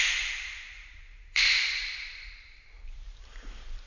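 Two finger snaps about a second and a half apart, each ringing out with a long reverberant tail in a bare, unfurnished room. This is a snap test of the room's acoustics: more reverb than expected, but no slap echo or standing waves.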